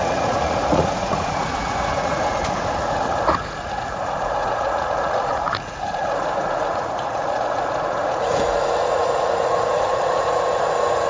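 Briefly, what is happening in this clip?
Radio-controlled Huina 1593 excavators and a model dump truck working in gravel: a steady mechanical hum and whine of their motors and gears.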